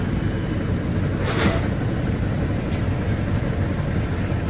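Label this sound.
car door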